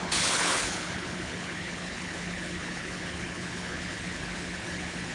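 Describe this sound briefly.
TSMP-9570 thermoforming machine running with a steady hum.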